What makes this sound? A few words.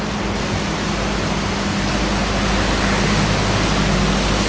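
rain and surf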